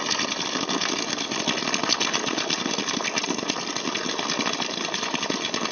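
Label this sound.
fountain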